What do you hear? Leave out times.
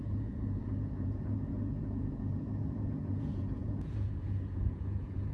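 Air conditioning running with a steady low hum.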